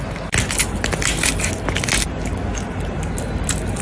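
Lobster shell cracking and crunching as it is broken apart: a quick cluster of sharp cracks from about half a second to two seconds in, then fainter small clicks.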